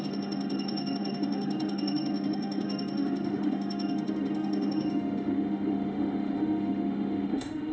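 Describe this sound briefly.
Homemade lathe tool-and-cutter grinder running its cup grinding wheel with a steady whine and a rough lower hum.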